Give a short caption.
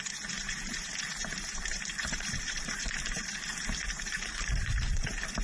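Underwater sound of a spearfishing dive.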